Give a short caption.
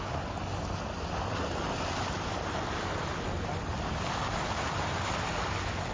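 Steady outdoor waterside ambience: wind on the microphone and water, with a low rumble underneath.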